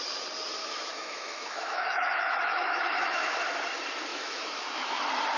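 JR commuter electric trains, a Keihin-Tohoku Line set followed by Yamanote Line sets, running past on the tracks, with the recording sped up six times. It is a steady rushing noise that swells twice.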